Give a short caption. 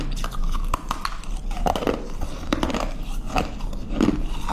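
Blue-coloured ice being bitten and chewed close to the microphone: continuous, irregular crunching and crackling as the pieces break between the teeth.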